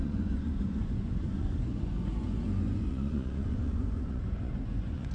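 Sport motorcycle engine running steadily at low revs close by, a continuous low-pitched sound with no revving up or down.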